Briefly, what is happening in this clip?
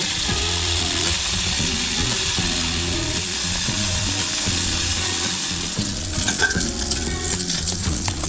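Bacon strips sizzling as they fry in a nonstick frying pan.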